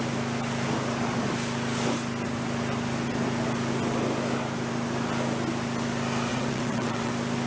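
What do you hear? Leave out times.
Pressure washer running, its motor humming steadily under the hiss of the water jet blasting the aluminium boat hull.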